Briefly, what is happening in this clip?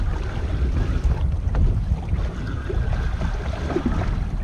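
Wind rumbling on the microphone, with choppy water lapping around a small boat.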